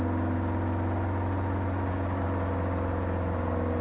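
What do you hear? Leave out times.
Safari 400 helicopter's Titan 390 four-cylinder piston engine and main rotor running steadily, heard from the open cockpit as a constant low drone.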